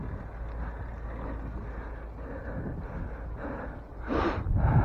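Dutch city bike rolling fast down a dirt woodland trail: a low steady rumble of tyres and wind, with the rider breathing hard. A louder noisy rush comes about four seconds in.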